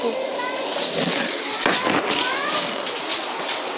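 Handling and rustling noise with a sharp knock about two seconds in, under faint children's voices.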